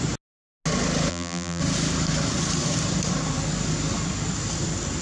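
Steady background noise of motor traffic, a low hum with hiss over it. It cuts out completely for a split second about half a second in.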